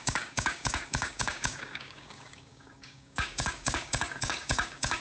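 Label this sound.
nail gun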